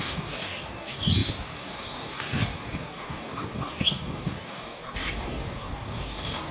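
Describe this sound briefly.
West African tropical forest ambience.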